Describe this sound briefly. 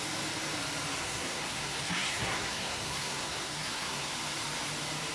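Wilmop 50 compact floor scrubber-dryer running steadily as it is pushed across the floor: a constant motor and suction hiss with a low hum.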